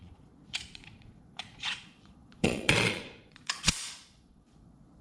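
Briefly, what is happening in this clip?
Springfield Armory 1911 .45 pistol being handled: a few light metal clicks.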